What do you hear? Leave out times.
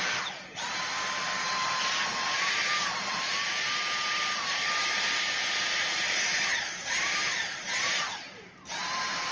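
Dyson V6 cordless stick vacuum's motor, handheld unit with no tool fitted, switched on and off with its trigger.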